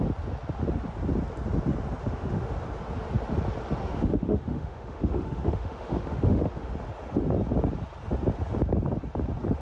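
Wind buffeting the camera microphone: loud, low, irregular gusts with no steady tone.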